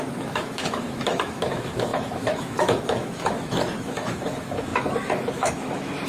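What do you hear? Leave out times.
A spoon clicking and scraping against a container while stirring cornstarch into water for atole.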